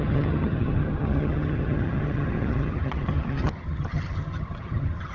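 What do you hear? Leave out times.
Wind buffeting the microphone over the water noise of a packraft being paddled on a river, with the double-bladed paddle dipping and splashing.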